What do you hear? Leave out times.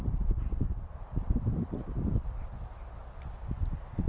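Uneven low thudding and rumbling from a handheld camera being carried fast across a grass field: the camera-holder's footsteps with wind and handling noise on the microphone.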